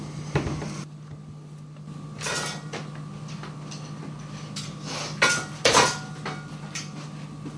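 Glassware and dishes knocking and clinking a few times, two louder knocks close together a little past halfway, over a steady low electrical hum.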